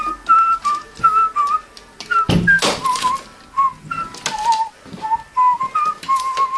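A whistled tune of short, steady notes, over scattered clicks and taps from a carrion crow pecking at and handling a piece of plastic on a wooden shelf, with one louder knock about two and a half seconds in.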